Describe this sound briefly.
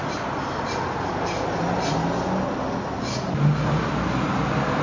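Steady traffic noise from a road.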